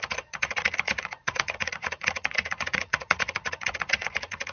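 Rapid computer-keyboard typing, several keystrokes a second with two brief pauses, about half a second and one and a half seconds in.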